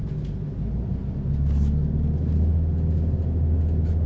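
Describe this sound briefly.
The diesel auxiliary engine (Hilfsmotor) of a Hess BGT-N2C articulated trolleybus idling, a steady low rumble that swells and eases a little. The bus is running off the overhead wire on this engine, its trolley poles lowered.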